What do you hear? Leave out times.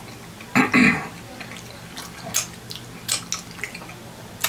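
Close-up eating of fried chicken wings: chewing and wet mouth clicks scattered throughout.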